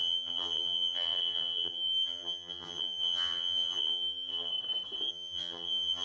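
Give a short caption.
Several interconnected Kidde/Firex smoke alarms sounding at once, their shrill beeps merging into an unbroken, slightly wavering high tone. The units are set off by a false alarm, not a fire.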